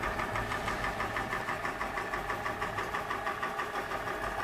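Huxtable model hot air (Stirling-type) engine, gas-fired, running smoothly at a steady speed: an even, rapid mechanical beat of about six pulses a second from the piston and cast iron flywheel.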